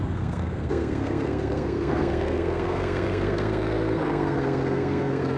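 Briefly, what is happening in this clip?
Dirt bike engine running while riding.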